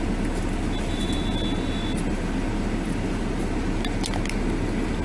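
Steady engine and road rumble heard from inside a car, picked up by a dashcam. A faint thin high tone sounds for about a second early in the stretch, and a few sharp clicks come about four seconds in.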